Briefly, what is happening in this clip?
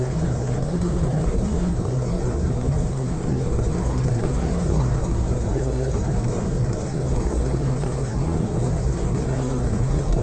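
Yak-52's nine-cylinder Vedeneyev M-14P radial engine and propeller running steadily in flight, heard loud from inside the cockpit, with an even low hum that does not change in pitch or level.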